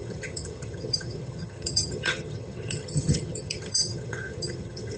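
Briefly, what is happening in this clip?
A cat eating from a bowl.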